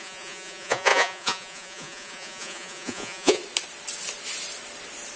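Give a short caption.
Scattered knocks, clatters and rustles of kitchen items being handled, over a steady low hum.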